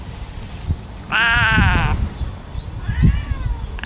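Domestic cat meowing: one long, loud meow about one and a half seconds in, then a fainter, shorter meow near the end.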